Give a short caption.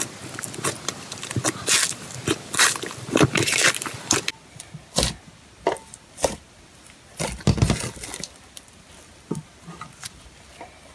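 A large slime packed with tiny foam beads being squished, stretched and pulled apart by hand: crunchy crackling and tearing sounds in bursts with short quiet pauses.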